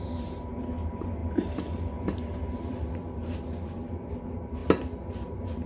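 Hand dredging raw chicken pieces in flour in a ceramic bowl: soft rustling and pressing, with two sharp knocks against the bowl, the louder about five seconds in and another near the end, over a steady low hum.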